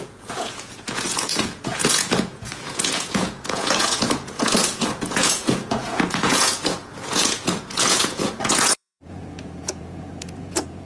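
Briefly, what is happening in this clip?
Hands squeezing and kneading a large, air-filled fluffy slime, giving a dense run of crackling pops and clicks.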